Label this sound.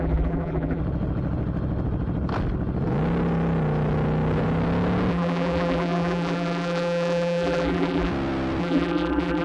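motorcycle engine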